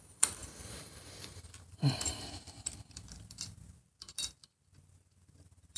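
Light metallic clicks and clinks as small bolts and a wire bracket are handled and fitted on a VW 09G automatic transmission's valve body, about half a dozen at uneven intervals.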